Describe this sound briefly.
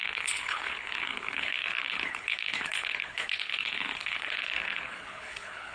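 Lato-lato clacker toy, two hard plastic balls on a string, swung so the balls knock together in quick clusters of sharp clacks, with rustling in between.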